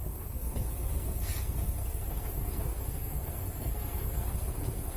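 Tractor-trailer's diesel engine idling, a steady low rumble heard from inside the cab, with the hiss of heavy rain on the truck; a faint click about one and a half seconds in.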